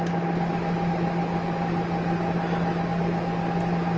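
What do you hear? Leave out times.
Steady background hum with an even hiss, like an appliance or fan running, and no clear breath or vapour sound.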